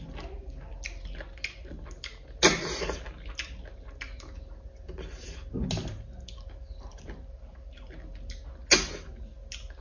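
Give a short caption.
Close-miked chewing and wet mouth sounds of a person eating, with scattered small clicks and smacks.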